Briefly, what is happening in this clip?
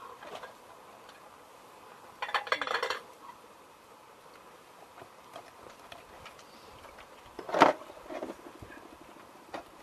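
Metal shears and a knife clinking against an enamelled saucepan while a carp is cleaned in it.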